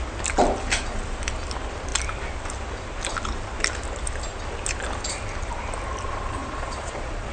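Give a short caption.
Close-up chewing and wet mouth clicks of someone eating soft paratha and curry by hand, over a steady low hum.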